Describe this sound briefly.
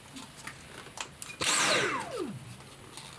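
Dyson V7 handheld vacuum's motor switched on in three short bursts, each a sharp start-up whine that falls in pitch as the motor winds down. A fainter burst comes just before the first.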